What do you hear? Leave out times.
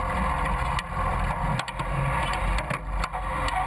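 Riding lawn mower engine running steadily as the mower drives over a rough trail, with scattered knocks and rattles throughout.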